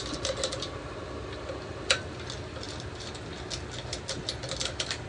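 Light metallic clicks and ticks as the bolts of a flywheel puller are unscrewed by hand from an outboard's flywheel, coming in scattered runs with one sharper click about two seconds in.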